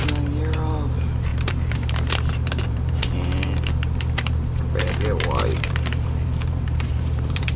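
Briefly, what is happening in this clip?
Soft plastic wet-wipes pack crinkling and rustling with scattered sharp clicks as its resealable label is peeled back and a wipe is pulled out. A steady low hum runs underneath.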